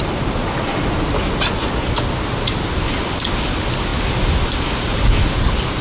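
Steady wind noise on the microphone, with a gust buffeting it about five seconds in, and a few small sharp clicks from eating and handling cups and dishes around two to three seconds in.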